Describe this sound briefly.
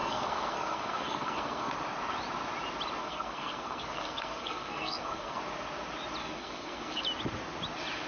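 Small birds chirping over and over against a quiet rural background.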